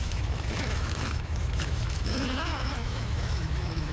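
Wind rumbling on the microphone by the sea, with the nylon tarp shelter rustling as the person inside shifts about. About two seconds in, a short wordless voice sound glides up and down in pitch.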